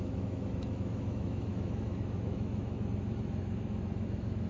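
Forestry forwarder's diesel engine running steadily as the tracked machine drives up steepening ground, a low even drone, with a light click about a second in.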